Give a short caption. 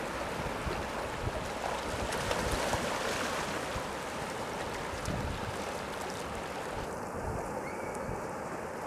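Seawater washing over and around shoreline rocks, a steady rushing of surf and swirling water.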